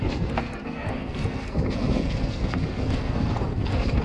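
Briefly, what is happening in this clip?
Wind buffeting an action camera's microphone while an electric mountain bike rolls down a rough dirt trail, with frequent small knocks and rattles from the bike over the bumps and a faint steady hum underneath.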